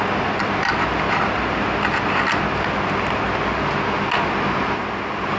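A few sharp metallic clicks and taps as the brass radiator cap is handled and fitted back onto the radiator's filler neck, the loudest just after the start and another about four seconds in, over a steady noise.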